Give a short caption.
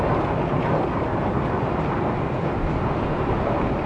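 Metro station escalator running: a steady mechanical rumble with clatter from the moving steps.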